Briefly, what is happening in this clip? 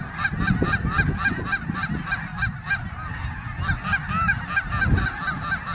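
A large flock of geese honking overhead, many calls overlapping in a dense, unbroken chorus, with wind rumbling on the microphone.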